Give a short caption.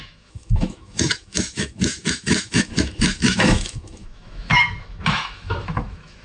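Chef's knife chopping fresh parsley on a plastic cutting board.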